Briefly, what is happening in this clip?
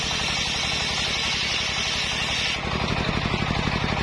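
Large table-mounted circular saw ripping sengon (albizia) timber into 5×5 cm strips. Under it runs a steady drone from the saw's drive.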